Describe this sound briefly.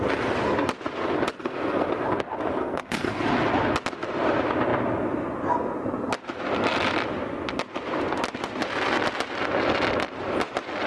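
Many fireworks going off at once.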